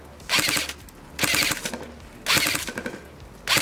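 Tokyo Marui MP5SD6 airsoft electric gun (AEG) firing four short bursts, each about half a second of rapid shots with the gearbox cycling.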